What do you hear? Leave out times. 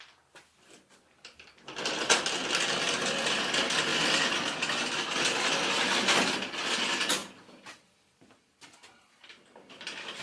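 Mover's dolly casters rolling over a concrete floor under a heavy 42-inch two-stage snowblower.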